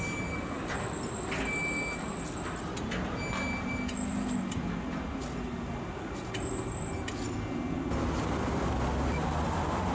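SBB ICN (RABDe 500) electric tilting train running away over the station tracks: steady wheel-on-rail noise with scattered clicks over the points and thin, faint squeal tones. About seven and a half seconds in it gives way to an Re 460 electric locomotive drawing its coaches in, a louder, lower rumble.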